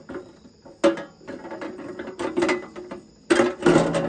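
Irregular metallic clicks and clinks of hand tools and parts against a mini excavator's hydraulic control valve, becoming a louder, denser run of clicking near the end.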